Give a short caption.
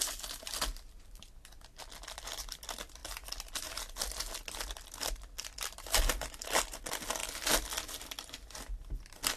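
Foil wrapper of a trading-card pack being torn open and crinkled in the hands.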